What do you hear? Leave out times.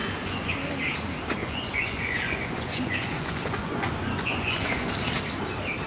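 Small birds chirping.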